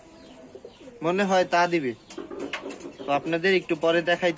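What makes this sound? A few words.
pigeon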